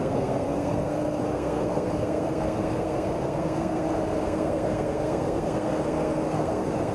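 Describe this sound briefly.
Onboard sound of a Multiplex TwinStar II model plane in flight: its twin electric motors and propellers hum steadily under a heavy rush of wind over the camera.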